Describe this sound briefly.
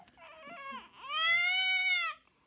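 Infant crying.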